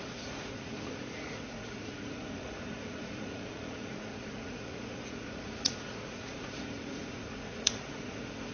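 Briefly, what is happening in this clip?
Steady mechanical hum of several fixed tones.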